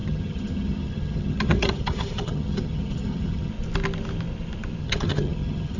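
Computer keyboard keystrokes: scattered taps in small clusters, the Escape key among them, over a faint steady hum.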